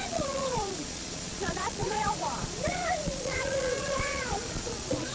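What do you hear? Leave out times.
Several young children's voices chattering and calling out over one another, high-pitched and wavering, unintelligible on worn VHS tape audio, over a steady low hum.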